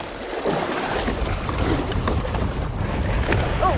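Water splashing and churning as a hooked shark thrashes against the side of the boat, with a steady low rumble setting in about a second in.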